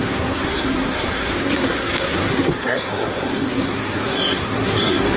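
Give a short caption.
A mass of honeybees buzzing steadily around an opened hive.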